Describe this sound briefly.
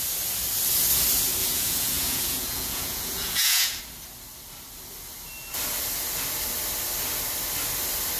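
Ol49 steam locomotive moving slowly past at close range while shunting: a low rumble with a steady hiss of steam.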